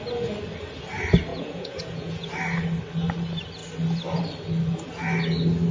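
Week-old bantam chicks peeping softly and sporadically. A single sharp click comes a little over a second in, and a low steady hum starts just after it.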